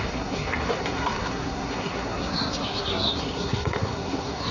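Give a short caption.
Birds calling over faint outdoor ambience: scattered high chirps.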